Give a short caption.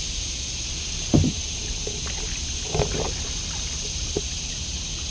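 Kayak paddling: occasional paddle strokes in the water and knocks of the paddle against the plastic hull.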